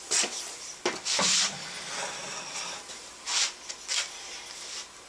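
A paintbrush working polyurethane onto wood: a few short rubbing swishes, the loudest about one and a half seconds in.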